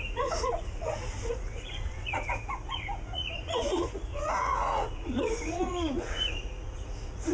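Muffled laughter from two girls with their mouths stuffed full of marshmallows, uneven giggles and squeals with the pitch sliding up and down, loudest about three and a half to four and a half seconds in.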